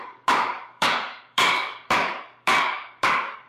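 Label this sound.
mallet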